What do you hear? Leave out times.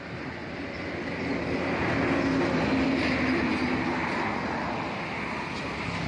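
A motor vehicle passing by.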